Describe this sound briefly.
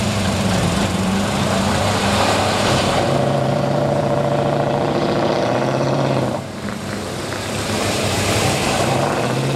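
Pickup truck engines revving under load while driving through deep mud, the pitch rising and falling with the throttle.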